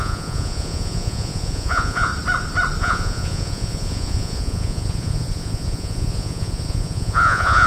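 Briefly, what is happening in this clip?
Cheetah chirping.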